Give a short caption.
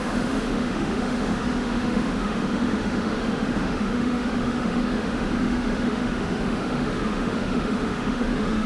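Steady rumble of a subway train on the platform, with a constant low hum and no change in level.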